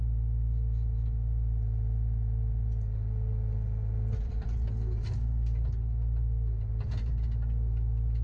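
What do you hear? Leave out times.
Compact excavator's diesel engine running steadily, heard from inside the operator's cab, as the hydraulic boom and bucket are worked. A tone in the drone shifts and dips in pitch now and then, and short knocks come through at scattered moments.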